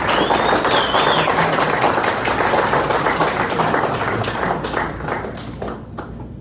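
Audience applauding, many hands clapping, with a high, rising-and-falling cheer from one person about half a second in; the clapping dies away near the end.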